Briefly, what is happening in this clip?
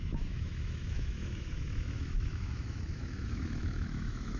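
DJI Agras T40 agricultural drone's rotors whirring as it flies in over the paddy, growing louder as it approaches.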